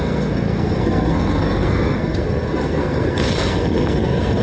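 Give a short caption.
Motorcycle engine running at riding speed, mixed with steady wind and road noise.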